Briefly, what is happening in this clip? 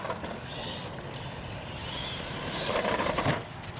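Radio-controlled monster truck running on concrete.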